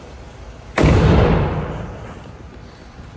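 The hood of a 1985 Chevrolet Camaro Z28 slammed shut: one loud bang about a second in, echoing and dying away over a second or so.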